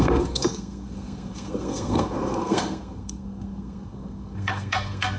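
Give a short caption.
Metal tools and engine parts clinking and knocking as a small generator engine is unbolted and shifted out of its frame.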